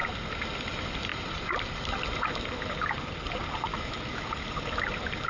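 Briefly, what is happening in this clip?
Muffled underwater sound heard through a waterproof camera housing.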